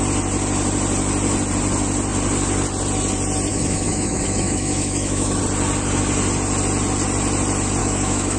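Multicrop thresher running steadily: a continuous, even machine drone with a constant low hum and no change in speed.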